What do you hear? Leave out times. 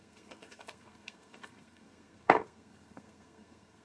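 Large glass mason jar of eggs in brine handled with its lid on: small clicks and rattles as it is shaken.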